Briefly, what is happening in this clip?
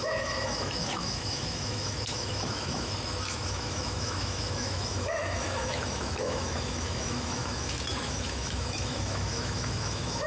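Steady chorus of crickets trilling, with a few sharp clinks of spoons on dishes.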